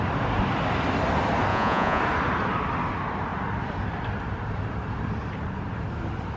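Stroller wheels rolling over an asphalt path, a steady low rumble under an outdoor rushing noise that swells in the middle and then eases off.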